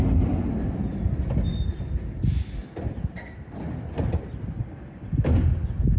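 Automated side-loader garbage truck at the curb: engine running, a thin high squeal about one and a half to three and a half seconds in, then heavy knocks near the end as its side arm grabs a cart.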